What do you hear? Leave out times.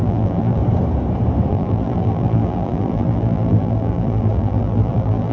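Scania P 360 truck's diesel engine running steadily at cruising speed, with road noise, heard from inside the cab.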